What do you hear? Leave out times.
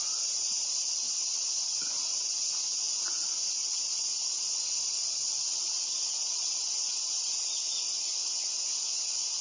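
Steady, continuous summer insect chorus: a loud, high hiss-like buzz that keeps up without a break or rhythm.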